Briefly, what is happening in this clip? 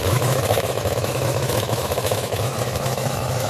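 Small gasoline engine of lawn equipment running steadily at working speed.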